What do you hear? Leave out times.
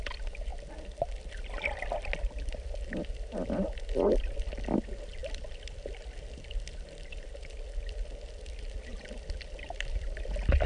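Underwater sound picked up by a camera in its waterproof housing.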